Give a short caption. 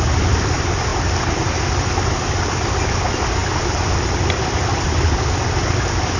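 Steady rush of running water from a small stream.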